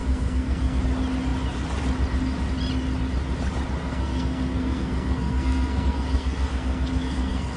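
Fishing boat's engine running steadily: a low, pulsing rumble with a faint steady hum above it.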